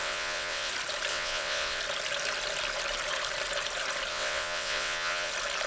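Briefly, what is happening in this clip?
Steady rain falling on leaves and wet ground, heard as a constant, even hiss.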